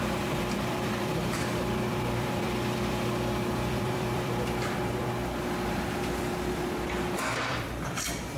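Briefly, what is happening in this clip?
Noodle sheeting machine running with a steady hum.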